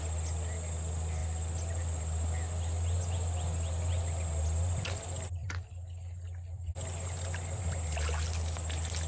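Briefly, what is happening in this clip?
Outdoor ambience over a steady low hum.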